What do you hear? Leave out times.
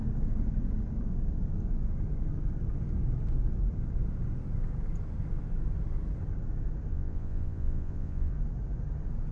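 Steady low rumble of heavy construction-vehicle engines.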